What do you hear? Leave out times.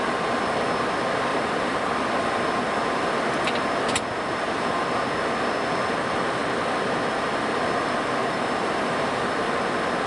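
Steady cockpit noise of an MD-80 airliner in flight: an even rush of air and engine with a faint steady whine.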